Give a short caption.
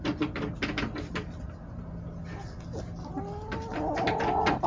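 Backyard hens vocalizing.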